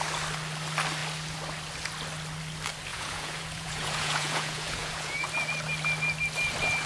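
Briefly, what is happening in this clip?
Steady rushing of water and wind along a driftwood shore, swelling and easing, with a low steady hum underneath that fades in and out.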